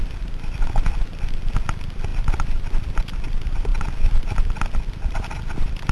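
Mountain bike rolling fast over a bumpy dirt singletrack: irregular clicks and knocks as the bike and camera mount rattle over the ground, over a low rumble of wind and vibration.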